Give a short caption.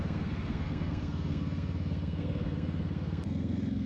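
Kawasaki motorcycle engine running steadily while riding at cruising speed, heard from the bike.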